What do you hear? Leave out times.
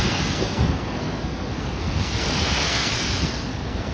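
Rough sea surf breaking against rocks and a concrete seawall, with wind buffeting the microphone. The noise swells several times as bigger waves break.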